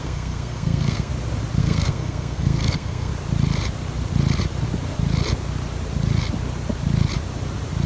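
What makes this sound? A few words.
cat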